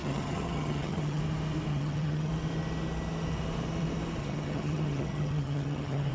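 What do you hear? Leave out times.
Pickup truck's engine drone and road noise heard from inside the cab while driving on the highway. The engine's low hum steps to a different pitch several times.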